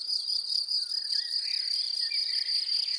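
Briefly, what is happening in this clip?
A steady, high-pitched insect trill like a chorus of crickets.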